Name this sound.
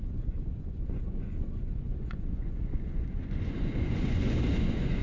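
wind noise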